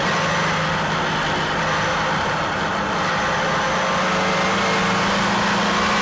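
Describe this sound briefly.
Race car engine heard from on board, running at high revs under sustained throttle.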